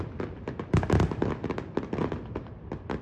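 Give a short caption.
Aerial fireworks display.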